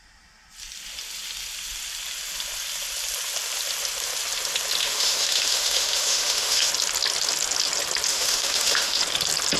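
Batter-coated frog legs frying in hot oil: a sizzle that starts suddenly about half a second in and grows louder, broken off for a moment near the end before it carries on.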